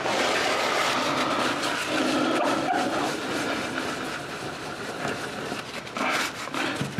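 Paper towel wet with cleaner being rubbed back and forth over a paint-caked palette: a soft, uneven scrubbing hiss with a couple of brief squeaks about two seconds in.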